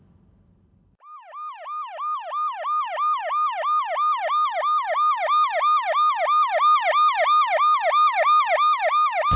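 Ambulance siren in a fast yelp, a rising and falling wail repeating about three and a half times a second, growing steadily louder. Near the end it is cut off by a sudden loud change of sound.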